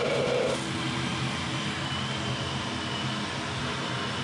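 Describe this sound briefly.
Restaurant kitchen noise: a steady mechanical hum.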